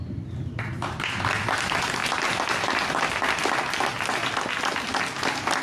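Audience of parents applauding, starting about half a second in, with many hands clapping at once.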